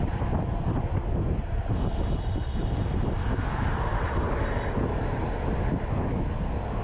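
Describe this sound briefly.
Wind rushing over the microphone of a Brompton folding bike speeding downhill: a loud, steady rush.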